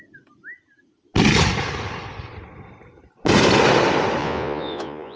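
Two loud firework explosions about two seconds apart, each with a sharp bang that trails off over a couple of seconds. A few faint short chirps come just before the first bang and near the end.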